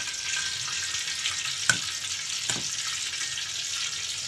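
An egg tapped twice against the rim of a stone mortar to crack its shell: two sharp clicks, the second softer, over a steady background hiss.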